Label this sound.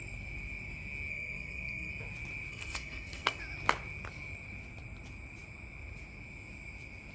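dog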